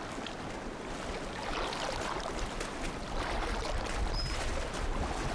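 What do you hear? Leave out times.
Water splashing and lapping as Eurasian otters swim and surface in open lake water.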